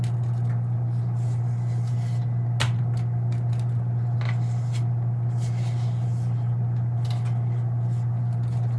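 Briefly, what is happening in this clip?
Rubber spatula scraping thick, sticky brownie batter out of a mixing bowl into a metal baking pan: faint scrapes and soft clicks, over a steady low hum.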